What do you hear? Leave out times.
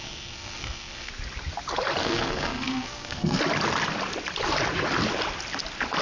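Small boat being paddled through floodwater: repeated irregular paddle splashes over a steady wash of water noise, with a few sharp knocks.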